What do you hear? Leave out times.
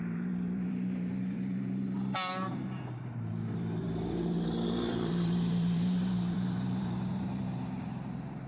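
Scania truck with an aftermarket exhaust diffuser pulling away and accelerating. Its engine note climbs and drops back several times as it goes up through the gears, loudest as it passes.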